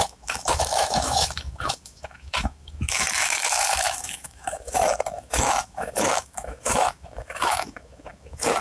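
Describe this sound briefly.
Close-up crunching and chewing of Mister Potato ghost pepper potato crisps, bite after bite in short sharp crunches.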